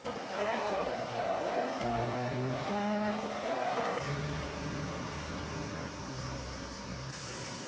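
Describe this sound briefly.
City street traffic.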